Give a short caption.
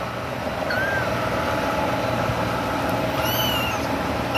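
Young kittens mewing.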